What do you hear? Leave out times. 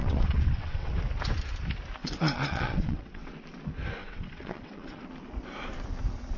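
Mountain bike rolling along a dirt singletrack: tyre rumble and wind on the microphone, with frequent short rattles and knocks from the rough ground.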